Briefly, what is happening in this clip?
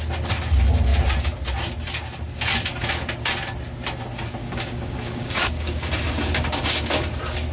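Hands working wiring and metal parts inside a reach-in freezer's evaporator compartment: scattered clicks, knocks and rustles over a steady low hum.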